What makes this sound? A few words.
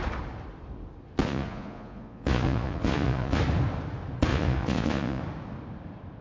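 fireworks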